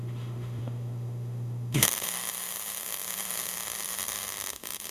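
A steady low hum, then about two seconds in an electric arc welder strikes up and runs as a steady loud hiss with a brief break near the end, welding a nut onto a small steel tab.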